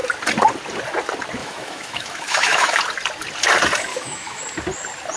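Small shallow forest stream trickling over rocks, with scattered light clicks and a couple of short rustles about halfway through from handling a banana leaf and bowl.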